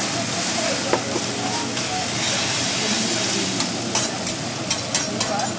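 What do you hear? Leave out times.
Noodles sizzling on a hot hibachi griddle, with a spatula scraping and tapping against the steel as the chef tosses them.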